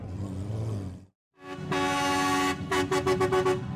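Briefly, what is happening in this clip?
Lamborghini Aventador V12 engines revving and running in a string of short clips.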